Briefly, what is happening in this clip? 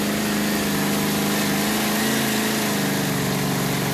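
Off-road buggy's engine heard from inside the cockpit, running steadily.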